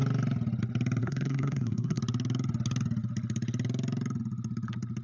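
Motorcycle engine running steadily at low revs, growing a little quieter near the end.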